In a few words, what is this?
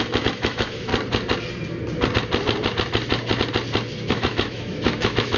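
airsoft gun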